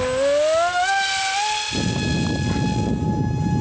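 RC model jet's electric ducted fan spooling up: a whine that rises steadily in pitch for about two seconds, then holds at a steady high pitch. From about halfway, a low rushing noise joins in.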